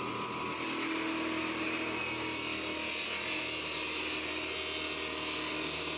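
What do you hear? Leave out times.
Electric-motor-driven log-to-sawdust machine running steadily and grinding wood logs into sawdust, with a steady whine over the noise.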